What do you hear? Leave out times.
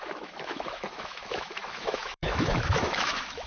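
Staffordshire bull terrier paddling and splashing through shallow lake water.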